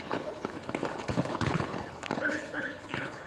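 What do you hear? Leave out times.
A soccer ball being kicked and bouncing, with players' running footsteps on a plastic-tile court.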